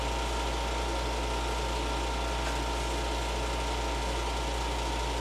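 Window air conditioner running: a steady low drone with a thin, high steady tone over it.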